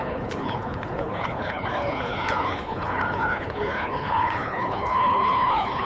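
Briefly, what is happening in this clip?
Girls' and women's voices shouting and calling out across a lacrosse field, many of them overlapping, with no clear words.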